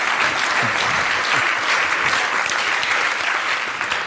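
Theatre audience applauding: a steady, dense clapping that thins out near the end.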